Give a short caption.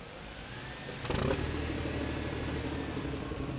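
An engine running steadily.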